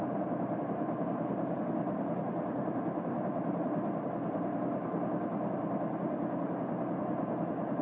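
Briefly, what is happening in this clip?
Mechanical vacuum pumps of an aluminium vacuum metallizing plant, a piston backing pump and Roots blower, running steadily while the chamber is held under high vacuum for filament evaporation.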